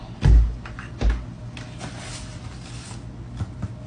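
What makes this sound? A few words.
door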